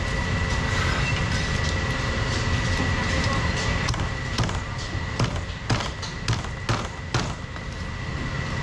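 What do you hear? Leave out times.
Cleaver chopping cooked meat on a wooden chopping block: sharp knocks at irregular intervals.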